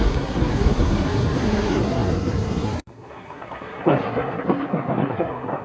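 A loud, deep explosion rumble with the rush of water thrown up, cut off abruptly about two and a half seconds in. It gives way to a thunderstorm: a sudden clap of thunder about a second later, then rumbling over a rain-like hiss.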